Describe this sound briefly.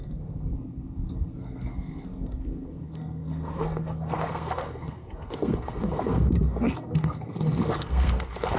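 A hooked striped bass splashing and thrashing at the surface beside a kayak as it is reeled in.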